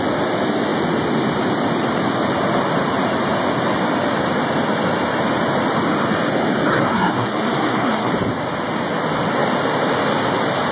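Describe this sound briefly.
Waterfall in flood: a steady, loud rush of raging white water pouring over the falls.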